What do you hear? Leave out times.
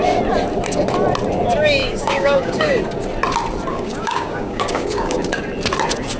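Pickleball paddles striking the hard plastic ball: scattered sharp pops throughout, over a murmur of voices.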